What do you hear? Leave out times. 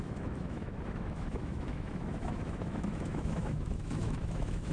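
Wind buffeting the microphone inside a moving car whose windshield is blown out, over a steady low rumble of the car's engine and running gear, with frequent small jolts and rattles.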